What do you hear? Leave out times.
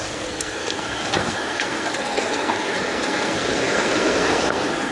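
City street traffic heard from a bicycle: a steady background of traffic noise.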